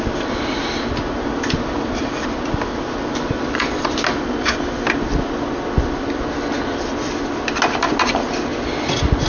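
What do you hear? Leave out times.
Soft rubbing and handling of cookie dough being shaped by hand and set on a metal baking sheet.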